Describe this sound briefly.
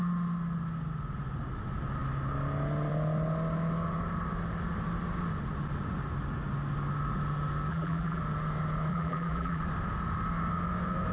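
Motorcycle engine running on the move.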